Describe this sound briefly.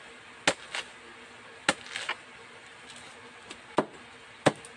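Banana trunk (pseudostem) being chopped into pieces with a knife blade.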